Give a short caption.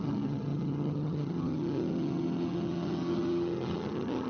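Mega truck's big engine revving hard.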